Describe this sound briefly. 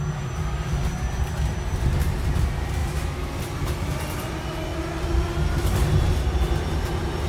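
Wrightbus StreetDeck Hydroliner hydrogen fuel-cell double-decker pulling away, heard from the upper deck. Its electric drive whines in several tones that rise steadily in pitch as the bus gathers speed, over a low road rumble that grows louder.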